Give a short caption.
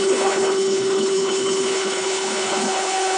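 A hobby CNC router's rotary tool spins at a steady high-pitched whine as its bit engraves cardboard.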